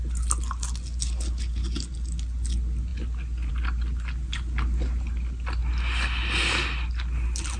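A person chewing and biting on a glazed chicken wing: a faint, irregular string of small wet clicks and crunches, with a brief breathy hiss about six seconds in.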